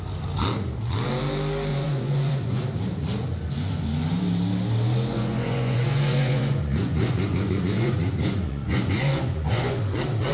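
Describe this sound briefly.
Monster truck engine revving hard, its pitch climbing and falling.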